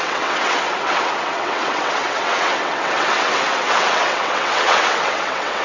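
Wind-driven heavy rain on a semi truck's cab and windshield, heard from inside the cab, with storm gusts making the noise swell and ease every second or so.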